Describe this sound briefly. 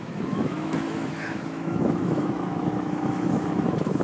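Wind buffeting the microphone over water noise on a small fishing boat.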